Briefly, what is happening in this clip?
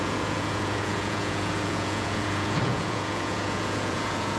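Wood-Mizer LT70 band sawmill running steadily on its diesel engine as the band blade saws a poplar cant.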